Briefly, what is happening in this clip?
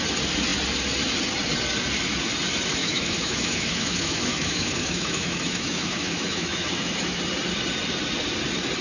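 N gauge model train running on the layout track: a steady whirring and rolling hiss.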